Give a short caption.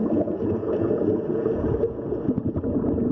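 Muffled underwater rushing and bubbling of water, dense and crackly throughout.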